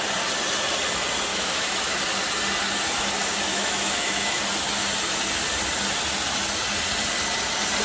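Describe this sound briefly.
ILIFE V5s Pro robot vacuum cleaner running on a tiled floor: a faint, steady hiss from its suction fan with a light hum, the low running sound the owner praises.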